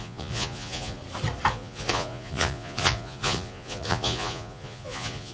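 Hands kneading bhatura dough in a glass bowl: faint, irregular soft squishing and slapping, with light taps against the bowl.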